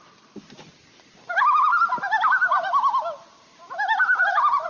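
Common loons giving the tremolo call, a rapid quavering, laugh-like call, with two birds overlapping at different pitches. There are two bouts: the first begins about one and a half seconds in, the second about four seconds in and runs past the end.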